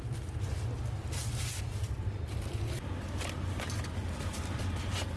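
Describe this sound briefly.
Steady low rumble of engines from street traffic, with scattered clicks and scrapes of metal utensils and bread being handled on a steel tray.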